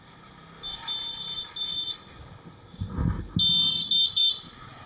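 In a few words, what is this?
beeping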